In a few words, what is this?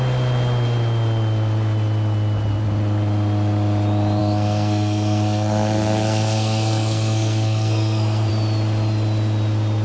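car engine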